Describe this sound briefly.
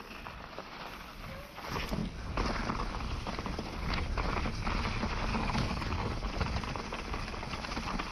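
Trek Remedy 7 mountain bike ridden over a rough dirt trail: its tyres crunch and its frame and parts rattle, with wind buffeting the microphone.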